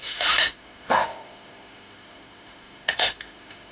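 A few short handling sounds, then about three seconds in a sharp double clink of a utensil against a glass jar.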